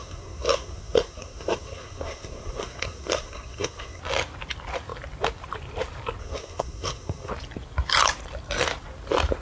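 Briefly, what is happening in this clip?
Close-up chewing of crunchy tam sai tan, a spicy pork intestine salad: a run of quick crisp crunches and bites.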